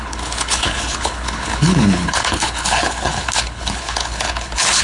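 A small cardboard box being opened by hand: scattered clicks and rustles as the flap and tab are worked, then a short, loud scrape of cardboard about four and a half seconds in.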